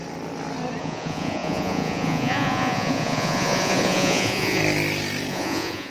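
A motorcycle engine running as it comes up close behind, growing louder over the last few seconds, with a person's voice briefly heard partway through.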